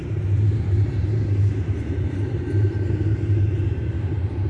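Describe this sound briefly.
Loaded double-stack intermodal well cars of a freight train rolling past, a steady low rolling noise of steel wheels on rail, with faint brief high squeaks now and then.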